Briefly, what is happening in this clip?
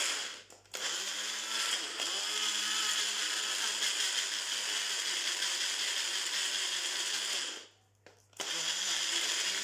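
Mixer Bullet Evolution personal blender running in pulses.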